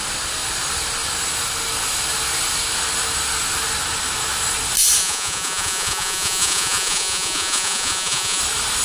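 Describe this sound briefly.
CRKT Butte folding knife flicked open on its IKBS ball-bearing pivot.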